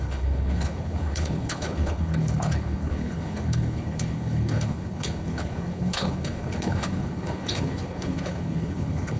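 Irregular sharp metal clicks of an open-end spanner being worked and repositioned on the alternator's belt-adjusting bolt while setting fan belt tension, over a low steady hum.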